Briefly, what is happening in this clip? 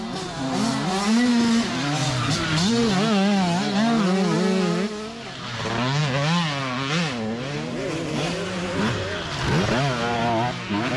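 Youth dirt bike engines revving hard and shifting as the bikes ride past along a wooded trail, the pitch rising and falling over and over.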